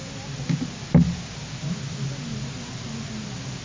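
A single sharp knock a little over a second in, with a fainter tap just before it, over a low murmur of background chatter in a large room.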